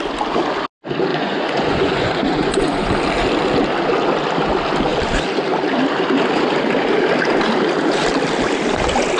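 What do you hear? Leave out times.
Steady rush of a shallow, rocky creek's running water.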